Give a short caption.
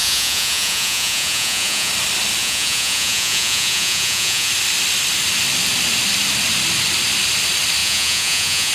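Garden hose spraying water onto a lawn: a steady, even hiss of water.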